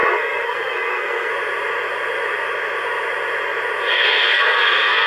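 O-gauge model freight train running on three-rail track: a steady hiss and rumble over a faint hum, swelling louder about three and a half seconds in.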